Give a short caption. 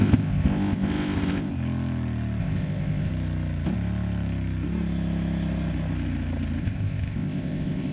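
Honda Transalp XL750's parallel-twin engine running under way on a dirt trail, its pitch rising and falling again and again as the throttle opens and closes.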